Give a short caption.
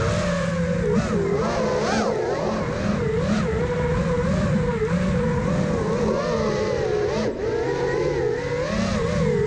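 Brushless motors and propellers of a 5-inch FPV racing quadcopter, heard from its onboard camera: a buzzing whine whose pitch rises and falls constantly with the throttle.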